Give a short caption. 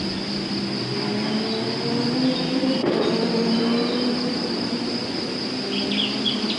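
Steady cricket trill under a faint, distant engine drone that slowly rises and falls.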